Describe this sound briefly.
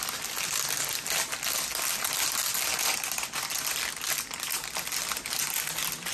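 Clear plastic bags crinkling and rustling as they are handled.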